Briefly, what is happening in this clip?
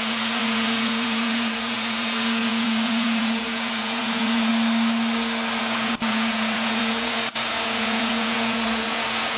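Cotech wood router running as the spindle of a homemade CNC machine, its 4 mm two-flute endmill cutting through 12 mm MDF: a steady high whine with cutting hiss.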